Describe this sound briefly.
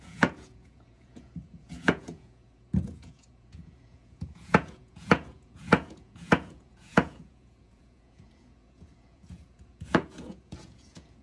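A kitchen knife slicing and dicing a green apple on a cutting board: irregular knife strikes on the board, often in quick runs of several, with a few short pauses.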